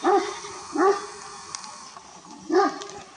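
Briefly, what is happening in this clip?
Livestock guardian dog barking.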